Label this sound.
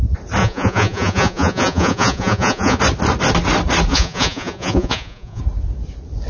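hand saw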